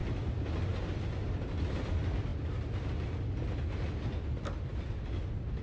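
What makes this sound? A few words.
rumble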